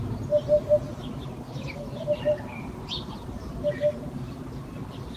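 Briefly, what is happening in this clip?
Eurasian hoopoe calling its low 'oop-oop-oop'.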